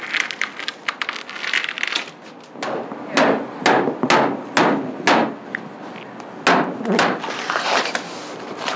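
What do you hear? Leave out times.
Dead-blow hammer striking a wooden board held against the form wall, knocking the form loose from a cured epoxy table top.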